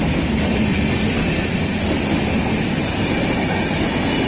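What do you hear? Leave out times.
A WDP4 diesel locomotive passes at speed, sounding a short horn blast whose pitch drops away.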